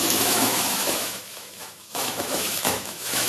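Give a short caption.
Clear plastic stretch wrap crinkling and rustling as it is cut and pulled off a wrapped tyre, in several bursts with short pauses between them.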